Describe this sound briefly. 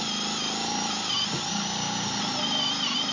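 Makita XPH07 brushless 18V hammer drill, in drill mode on speed 2, boring a 1-inch self-feeding auger bit through a wooden board.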